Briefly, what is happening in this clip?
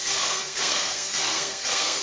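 Narrow-gauge steam locomotive standing in steam.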